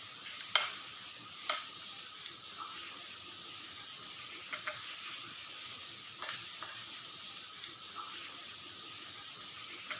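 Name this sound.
cutlery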